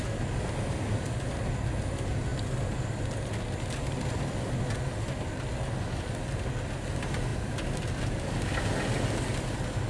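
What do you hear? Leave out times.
Vehicle engine running and tyres on a wet road, heard from inside the cabin: a steady low drone.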